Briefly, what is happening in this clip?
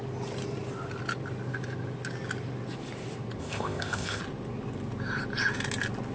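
A child chewing crunchy fried banana fritters, with a plastic bag crinkling now and then, over a steady low hum in the car cabin.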